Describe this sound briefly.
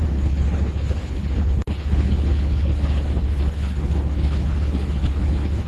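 A fishing boat's engine running steadily under way: a continuous low drone with a steady hum above it.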